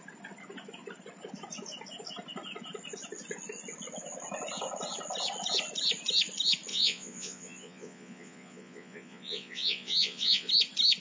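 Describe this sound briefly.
Outdoor birdsong over a steady, high-pitched insect drone.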